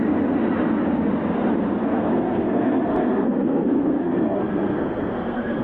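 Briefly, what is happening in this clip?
Jet engine noise of a Boeing 747 Shuttle Carrier Aircraft flying past.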